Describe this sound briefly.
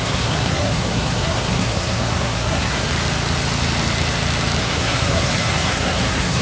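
A motor running steadily, with a low pulsing hum under an even hiss that holds level throughout.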